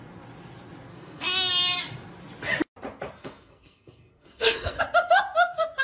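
A cat gives one drawn-out meow about one and a half seconds in. In the second half a person laughs in quick bursts.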